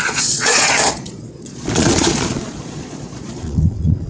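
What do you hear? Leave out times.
Crows cawing over and over in harsh clusters of calls.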